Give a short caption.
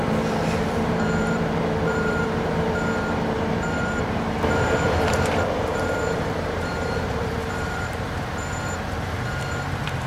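A heavy truck's engine runs steadily under a vehicle backup alarm.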